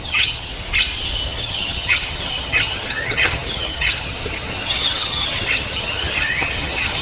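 Rainforest ambience: a bird repeating short chirps that fall in pitch, over a steady high insect whine.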